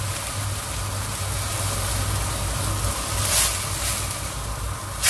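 Gravy boiling hard in a stainless steel kadai on a high gas flame: a steady bubbling hiss over a low hum. Cornflour slurry is poured in, with a louder hissing rush near the end.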